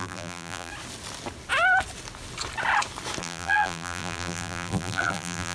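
Newborn Pembroke Welsh Corgi puppy giving four short, high-pitched squeaky cries, each rising then falling, spaced about a second apart. It cries while being rubbed to stimulate its breathing.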